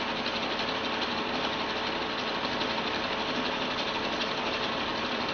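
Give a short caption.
Milling machine with a 30 mm end mill cutting metal: a steady machining noise over a hum of several steady tones.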